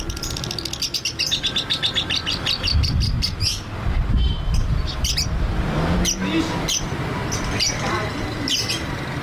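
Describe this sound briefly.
Yellow-collared lovebird singing a long, very fast chattering trill (its ngekek), rattling on almost without a break.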